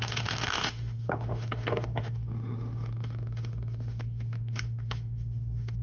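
A deck of tarot cards being shuffled by hand: a loud riffle of cards from about half a second to half a second in, then a run of softer card clicks and slides.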